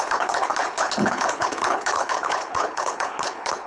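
Audience applauding: a room of people clapping their hands, many separate claps.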